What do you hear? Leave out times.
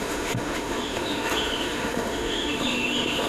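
Footsteps walking on a concrete station platform, with a few sharper taps, over a steady low hum.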